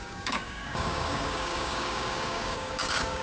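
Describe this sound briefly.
Stick (MMA) arc welding with aluminium rods at about 140 amps.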